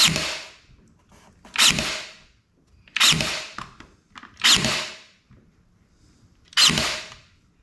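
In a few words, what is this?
nail gun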